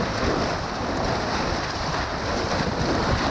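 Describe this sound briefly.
Wind buffeting the microphone over rushing, churning river water as a pontoon raft's bow runs into the waves of a rapid; a steady, even noise with no clear engine tone.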